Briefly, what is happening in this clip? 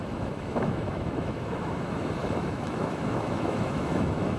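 Wind buffeting the microphone in gusts, over the wash of breaking surf.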